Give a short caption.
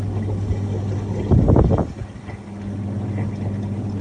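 GE Profile top-load washing machine running with a load of towels.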